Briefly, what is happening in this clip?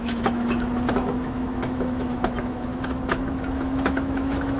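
Hands handling the plastic rear cover of a television.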